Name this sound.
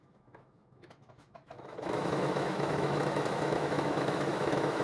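sewing machine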